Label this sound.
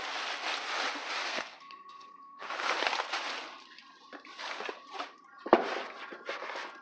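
plastic bag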